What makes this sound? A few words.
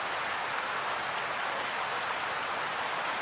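ambient noise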